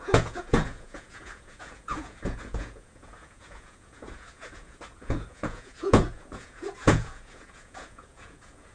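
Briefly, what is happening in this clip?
Boxing gloves punching a hand-held padded body bag: irregular flurries of deep thuds, often two to four in quick succession, with the boxer's hard breathing between and with the punches.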